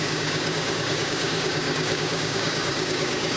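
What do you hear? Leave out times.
Volkswagen Touareg's twin-turbocharged W12 engine idling steadily, an even hum with no revving.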